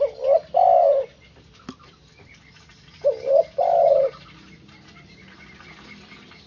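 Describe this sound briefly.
Spotted dove cooing.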